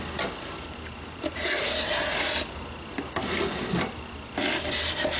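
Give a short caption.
Wooden stir stick scraping two-part expanding foam out of a mixing cup in irregular strokes, with a few light knocks of stick against cup.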